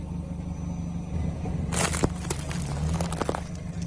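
Car engine idling low as the tyre rolls slowly onto an old Nokia mobile phone. About two seconds in the phone's casing cracks loudly, followed by a quick run of smaller cracks and crunches as it breaks under the wheel.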